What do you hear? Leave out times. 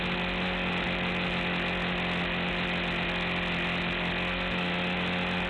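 RC model airplane's engine running steadily at a constant high pitch in flight, close to the microphone, with wind rush from the airflow.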